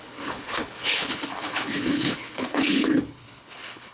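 A plastic wastebasket being handled and set down on a concrete floor, with rubbing and scraping sounds and the loudest knocks about three seconds in.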